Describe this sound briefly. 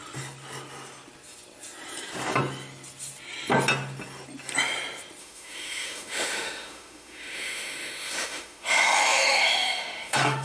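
Metal knocks, clinks and scraping as a cast-iron compressor crankcase and steel spacers are handled and set on a shop press, with a low steady hum that starts and stops several times.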